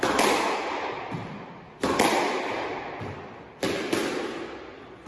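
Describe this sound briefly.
Solo squash rally of backhand straight drives.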